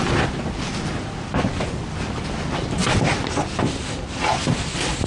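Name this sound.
footsteps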